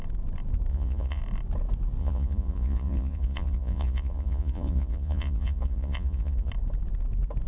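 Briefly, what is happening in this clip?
Car cabin noise while driving over a rutted dirt road: a steady low rumble of engine and tyres, with frequent small knocks and rattles as the car rides over the bumps.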